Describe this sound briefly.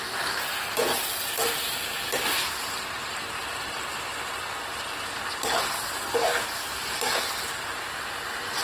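Chicken gizzards and diced vegetables sizzling in a frying pan while a metal spoon stirs them, its strokes scraping and tapping against the pan at irregular intervals.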